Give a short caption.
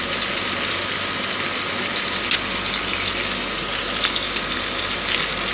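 Tomato slices sizzling steadily in hot oil in a nonstick frying pan, with a few sharp knocks of a silicone spatula in the pan.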